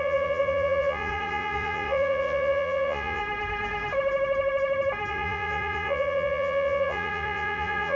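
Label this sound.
siren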